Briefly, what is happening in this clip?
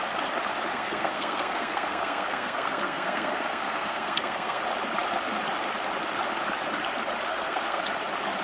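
A river running steadily over rocks in small rapids: a continuous rushing of water.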